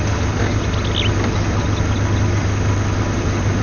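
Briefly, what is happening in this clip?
A vehicle engine idling steadily: an even low hum under a faint hiss.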